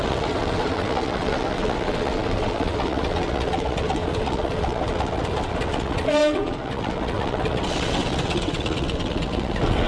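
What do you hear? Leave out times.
Sulzer-engined diesel locomotive working, a steady heavy engine drone with held tones, mixed with coach and rail noise.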